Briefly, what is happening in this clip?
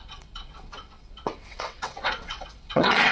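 Scattered metallic clinks and knocks at uneven intervals.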